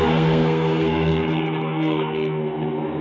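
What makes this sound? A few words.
speedway motorcycle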